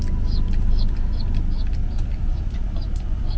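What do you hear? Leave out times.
Low rumble of a car's engine and road noise heard from inside the cabin.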